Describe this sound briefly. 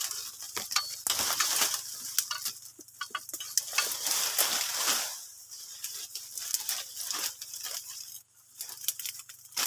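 Dry oil palm fronds and leaf litter crackling and rustling in irregular bursts with brief pauses, as someone pushes and steps through them.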